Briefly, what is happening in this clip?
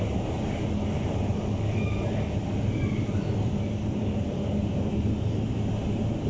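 Siemens C651 metro train running at speed, heard from inside the car: a steady low hum over the rumble of wheels on the track.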